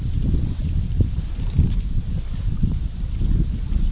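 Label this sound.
otter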